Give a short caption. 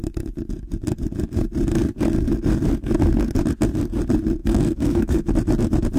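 Hands rubbing and swirling fast over the grille of a Blue Yeti microphone, giving loud handling noise: a dense low rumble with rapid scratchy strokes.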